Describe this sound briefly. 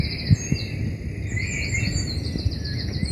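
Songbirds singing.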